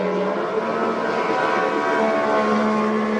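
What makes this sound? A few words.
powerboat engine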